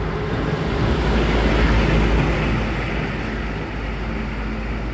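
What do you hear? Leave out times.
Road vehicles passing close by.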